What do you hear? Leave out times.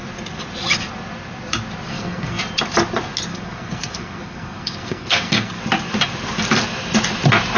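Light clicks and clinks from handling an opened smartphone's parts and metal tweezers on a silicone repair mat. The taps are scattered.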